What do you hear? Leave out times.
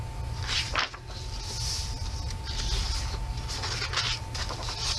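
Pages of a paperback coloring book being turned and smoothed flat by hand: a string of short paper rustles and slides.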